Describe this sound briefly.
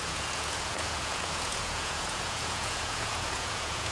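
Dry leaf litter rustling as a hand works into the forest floor and picks a porcini mushroom.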